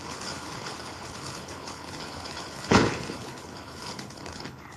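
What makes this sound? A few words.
firework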